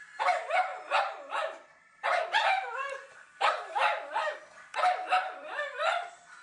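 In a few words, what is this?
dog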